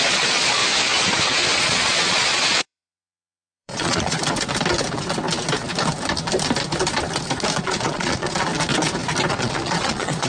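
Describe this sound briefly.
Torrential rain and hail in a violent storm, a dense, steady rushing downpour.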